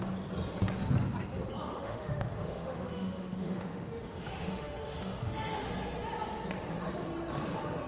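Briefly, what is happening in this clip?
Busy badminton hall: overlapping voices and chatter echo around the room, with a steady low hum. Sharp clicks of rackets striking shuttlecocks and players' shoes on the wooden floor come at irregular intervals.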